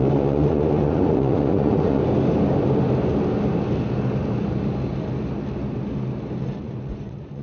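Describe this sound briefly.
ATR 42 turboprop engine and propeller running, heard from inside the cabin.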